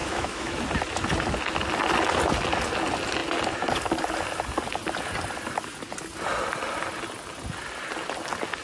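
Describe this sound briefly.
Specialized Stumpjumper mountain bike riding fast along dirt singletrack: tyres rolling and crunching over dirt, leaves and roots, the bike rattling, with many sharp clicks and knocks and a steady hum.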